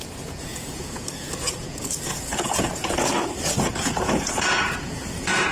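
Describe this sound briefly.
A new paper oil filter element being unpacked from its cardboard box and plastic wrap.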